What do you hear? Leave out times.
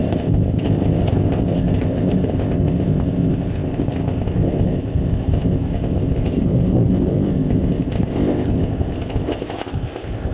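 Mountain bike riding a dirt singletrack, heard from a camera on the rider: a constant low rumble of tyres on dirt and wind on the microphone, with many small clicks and rattles from the bike over bumps.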